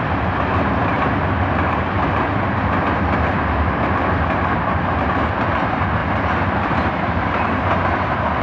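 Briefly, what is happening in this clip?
Covered hopper wagons of a freight train rolling past, a steady, loud noise of steel wheels running on the rails.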